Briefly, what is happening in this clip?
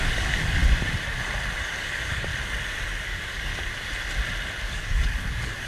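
Steady rush of Rio Grande river water around a raft, with wind gusting on the microphone.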